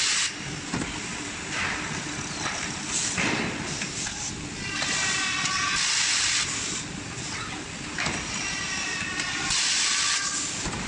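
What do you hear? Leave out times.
CNC automatic screw drilling and fastening machine at work on window profiles. Short hisses of compressed air come again and again from its pneumatic clamps and head, and motors whine up and down in pitch as the head drives and moves. A steady low hum runs underneath.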